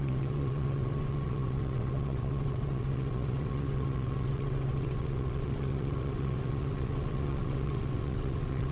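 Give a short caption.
Helicopter's turbine engine and rotor running as a steady loud drone with a faint high whine above it.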